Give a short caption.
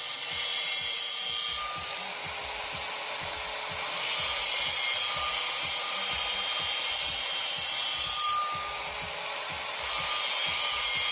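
Angle grinder with a wire cup brush running against a brake drum, scrubbing the metal.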